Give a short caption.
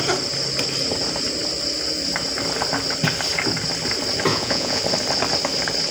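Pot of fish tinola broth bubbling at a boil, with small clicks of a metal ladle against the pot, over a steady high-pitched trill.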